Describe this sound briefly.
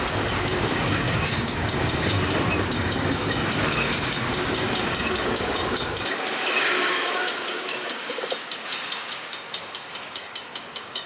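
Double-stack intermodal container cars of a freight train rolling past close by: a steady rumble and rattle of steel wheels on rail.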